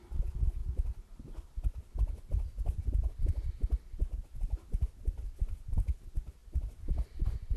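Close-up ASMR hand sounds: fingertips rubbing and flicking against each other right at a stereo microphone's capsules. They make a quick, irregular run of soft low thuds, several a second, with light crackle.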